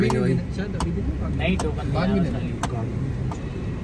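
Low steady rumble of a car driving slowly, heard from inside the cabin, with people talking in the car and sharp clicks about once a second.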